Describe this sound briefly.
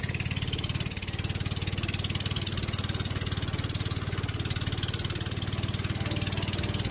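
Engine of a wooden long-tail river boat running steadily under way, a loud, even low drone with water and wind noise over it.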